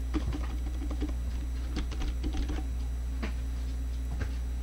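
Typing on a computer keyboard: irregular keystrokes in short bunches, over a steady low hum.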